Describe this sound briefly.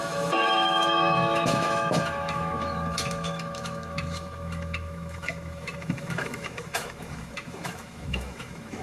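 Wall clock's metal gong rods ringing.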